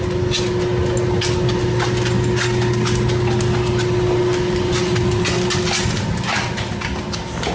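A dog's claws clicking irregularly on a tile floor as it walks about, over a steady low hum that partly stops about five and a half seconds in.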